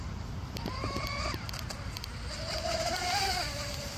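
Twin brushless motors of an RC speedboat (Rocket 3670 1850kV) whining at speed as the boat runs past, the whine rising and falling in pitch. Wind rumbles on the microphone throughout.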